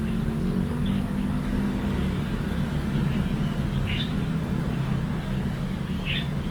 美人洞, Hsiao Liouciou Island - Birds singing
Birds singing, In the cave trail, Traffic Sound
Zoom H2n MS +XY
Pingtung County, Taiwan, 1 November 2014